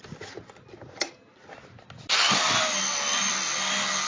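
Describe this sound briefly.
Handheld belt sander sanding the face of a hardwood slab.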